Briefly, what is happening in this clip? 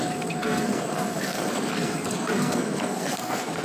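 Automatic paper bowl forming machine running: a steady, dense mechanical clatter of rapid clicks and knocks, with a constant whine underneath.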